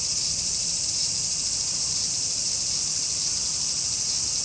Cicadas, thunder, and a few birds on a dark Sunday afternoon in Takano Playground. It was raining very lightly, and no children playing.